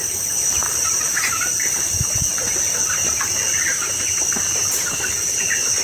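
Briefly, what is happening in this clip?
A flock of broiler chickens giving many short, scattered peeps and soft clucks, over a steady high-pitched drone of insects.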